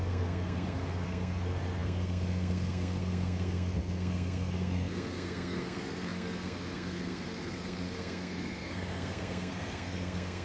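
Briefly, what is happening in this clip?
Large sawmill band saw running and sawing through a big hardwood log.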